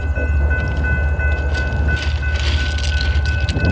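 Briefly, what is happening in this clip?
Diesel locomotive approaching from a distance, its low rumble slowly growing louder, with a steady high whine throughout and a few faint clicks.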